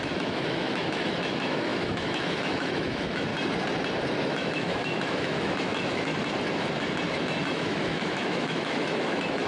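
Loaded freight train of covered hopper wagons rolling past close by: a steady rumble of wheels on rail with frequent clicking and clattering as the bogies cross rail joints and a soft, pumping spot in the track where the wagons bounce.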